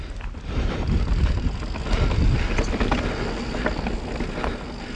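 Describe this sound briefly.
Mountain bike riding fast down a dirt trail, heard from a helmet- or bike-mounted action camera: tyres running over dirt with frequent clicks and rattles from bumps, and a low rumble of wind on the microphone.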